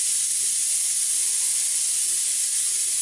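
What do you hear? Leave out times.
Gravity-feed airbrush spraying paint.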